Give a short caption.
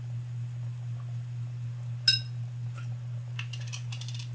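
Scattered light clinks of a glass bottle and a metal ladle against a stew pot.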